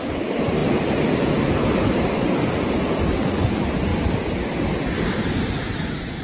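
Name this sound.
ocean waves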